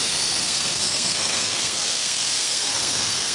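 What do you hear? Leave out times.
Loud, steady hiss of compressed air from a shop air hose at a golf cart tire's valve stem.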